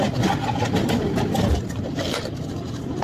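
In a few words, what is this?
cup lid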